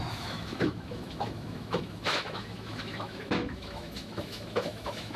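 Irregular knocks, clicks and rustling of hand work inside a boat locker, working on the clogged holding-tank vent hose, over a steady low hum.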